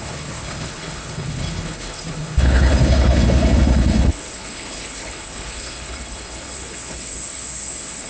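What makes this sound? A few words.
cricket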